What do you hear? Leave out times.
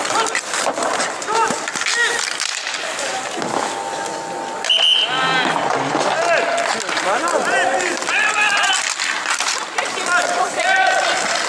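Inline hockey play: skate wheels rolling on the court surface, with sticks and puck clacking in many sharp knocks, and players and spectators calling out.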